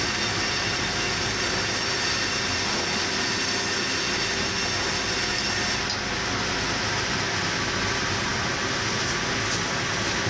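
Sawmill saw-line machinery running: a loud, continuous mechanical din from the log carriage, rollers and saws, with a few short sharp clicks.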